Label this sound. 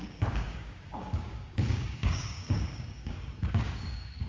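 basketball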